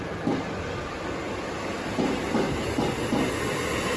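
Southeastern Class 465 electric multiple unit moving slowly through the station, its wheels clacking over rail joints in quick knocks, two near the start and a run of four more past the middle, over a steady rumble.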